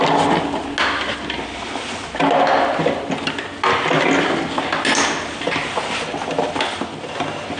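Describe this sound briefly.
Irregular knocks, bumps and scraping as a PVC float tree and its float-switch cables are lowered into a plastic septic tank riser and handled inside it, with indistinct low talk.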